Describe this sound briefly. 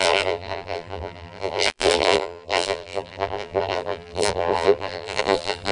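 Handling noise from a camera mounted on a Nerf Rampage blaster as it is carried and swung about: irregular rustling, scraping and plastic clicking.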